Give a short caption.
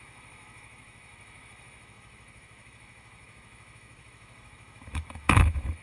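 Motorcycle engine idling steadily.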